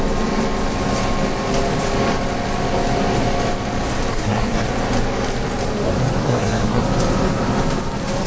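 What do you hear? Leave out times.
Scania K230UB city bus's rear-mounted five-cylinder diesel, heard from inside the passenger cabin while under way.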